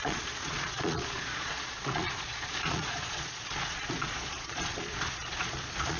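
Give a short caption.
Chickpeas and wilted spinach in a tomato-spice masala sizzling in a stainless steel pan while being stirred with a wooden spoon, the spoon scraping and knocking irregularly against the pan.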